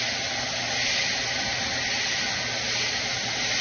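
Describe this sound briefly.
A loud, steady hiss like rushing air, starting and cutting off abruptly.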